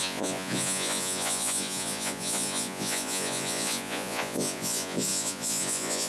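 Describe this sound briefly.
Marker writing on a whiteboard, faint: scratchy strokes with scattered light ticks as the letters are formed.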